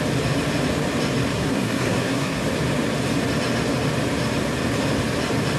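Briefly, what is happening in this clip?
Automatic dental-mask production line running, a steady mechanical hum and rattle of the machine feeding non-woven fabric off its rolls.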